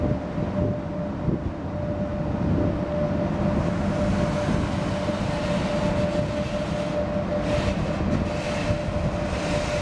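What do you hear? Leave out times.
Three-section 3ES5K electric freight locomotive hauling a mixed freight train past and away, a loud, continuous rumble and clatter of wagon wheels on the rails.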